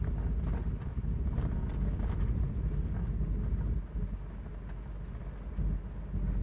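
Subaru Libero microvan driving along a snow-covered track: a steady low rumble from the engine and tyres on packed snow, with light crackling and wind buffeting the microphone. It eases off for about two seconds past the middle, then picks up again.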